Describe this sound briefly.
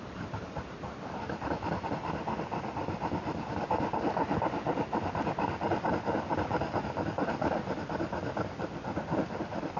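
Black coloured pencil scratching on drawing paper in quick back-and-forth shading strokes.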